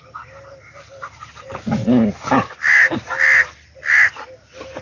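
Birds calling three times in quick succession about three to four seconds in, the loudest sounds here. A shorter, lower call comes about two seconds in.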